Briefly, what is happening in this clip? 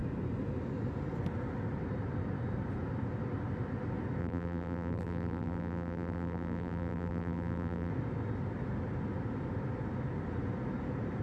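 Steady cabin noise of an airliner in flight: its turbofan jet engines and the rushing airflow, heard from inside the passenger cabin during the climb after takeoff, with a faint steady hum under the noise.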